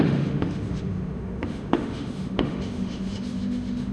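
Chalk writing on a blackboard: a few sharp taps and light scratches as letters are written.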